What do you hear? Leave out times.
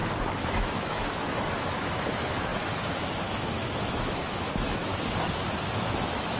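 Pecos River running over rocks: a steady rushing of shallow water that grows slightly louder, with a few faint knocks.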